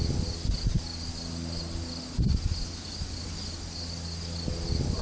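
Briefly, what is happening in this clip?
A steady, high, pulsing chirr like crickets runs throughout.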